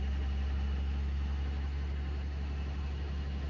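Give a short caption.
Cummins 12-valve diesel engine droning steadily under way, heard from inside the truck's cab.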